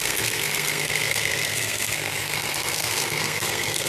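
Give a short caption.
TTm-scale model tram running on its track, its two small Tomix motor drive units giving a steady thin whine with scattered light clicks of the wheels and mechanism.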